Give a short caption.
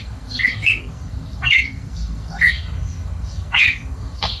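Budgerigar chirps and warbling: a stream of short, sharp chirps broken by stretches of fast chatter.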